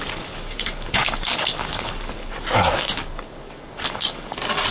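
Tent fabric rustling and crinkling, with scattered sharp clicks and knocks from the tent's central pole and umbrella hub as it is pushed to collapse the frame. A short low grunt-like voice sound about three seconds in.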